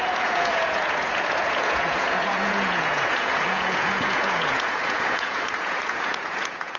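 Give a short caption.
A large standing audience applauding steadily, with voices calling out here and there.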